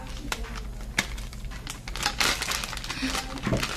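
Foil pouch of brownie mix crinkling as it is handled and tipped over a mixing bowl: irregular crackles, with one sharp click about a second in and a dense stretch of crinkling about halfway through.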